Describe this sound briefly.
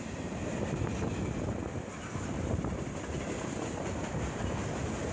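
CN freight train cars rolling past at close range: a continuous rumble of steel wheels on rail with a clickety-clack over the rail joints, and a thin, steady, high wheel squeal above it.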